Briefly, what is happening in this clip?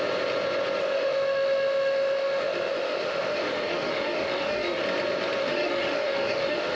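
Metal-turning lathe running at steady speed with the spindle and chuck turning a steel shaft, giving an even machine drone with a steady mid-pitched whine from the drive.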